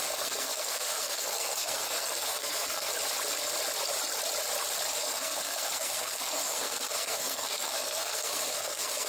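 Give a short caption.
Small mountain stream trickling and babbling over rocks into a shallow pool, a steady sound with a few faint drips standing out.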